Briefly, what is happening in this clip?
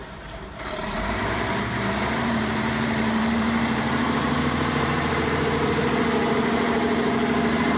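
Volvo L150 wheel loader's diesel engine running.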